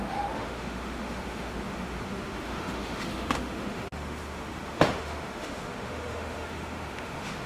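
Outdoor ambience with a steady low rumble, broken by two sharp knocks: a lighter one past the middle and a louder one about four and a half seconds in.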